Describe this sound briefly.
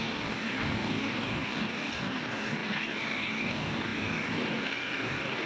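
Wood lathe spinning a wooden spindle while a hand-held turning chisel cuts it: a steady scraping hiss of the tool on the wood over the run of the lathe.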